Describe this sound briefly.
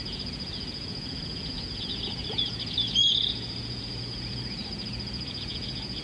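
A steady, high-pitched insect trill runs unbroken, while small birds chirp and twitter in several short bursts over it.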